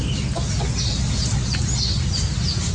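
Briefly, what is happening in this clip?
Chickens clucking in a steady chatter of short repeated calls, with a few thin, high, falling cheeps among them.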